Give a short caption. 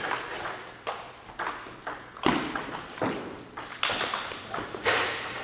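Table tennis ball being hit back and forth in a rally: quick sharp clicks of the celluloid ball off the paddles and bouncing on the table, echoing in a large gymnasium.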